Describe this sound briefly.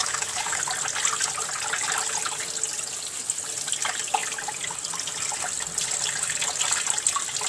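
Kitchen tap running, with water splashing and spattering as leafy greens are rinsed under it by hand in the sink.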